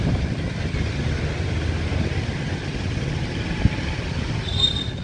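Steady outdoor background noise, mostly a low rumble, with a brief high chirp about four and a half seconds in.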